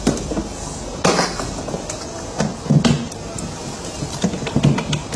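Hard plastic parts of a kids' ride-on truck clicking and knocking as the rear motor gearbox is worked onto the metal rear axle, with irregular small knocks and three sharper ones.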